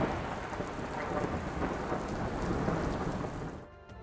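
Heavy rain pouring with a low rumble of thunder, a steady rushing that fades out near the end.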